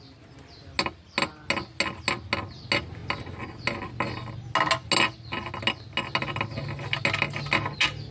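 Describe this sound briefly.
Ratchet wrench clicking as the valve cover bolts are undone.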